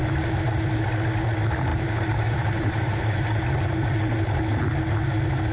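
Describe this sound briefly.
A 360 winged sprint car's V8 engine running steadily at speed, heard from an onboard camera in the cockpit.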